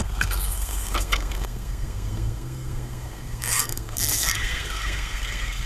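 Spinning reel being handled and cranked on a fishing rod: mechanical clicks in the first second or two, then two short hissing bursts near the middle.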